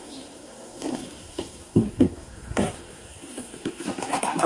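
A few sharp knocks, then a long plastic spoon starting to stir thick, foamy homemade liquid soap in a plastic tub near the end, with a rapid scratchy sloshing.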